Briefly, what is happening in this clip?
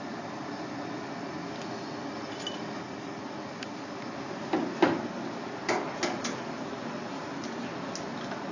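Kitchen clatter.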